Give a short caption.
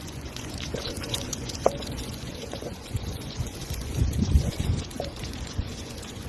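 Water pouring and trickling.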